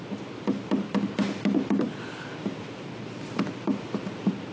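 Irregular light taps and clicks of fingertips and a PPF squeegee pressing wet protective film onto a plastic headlight lens. A quick run of them comes about a second in, and a few more follow near the end.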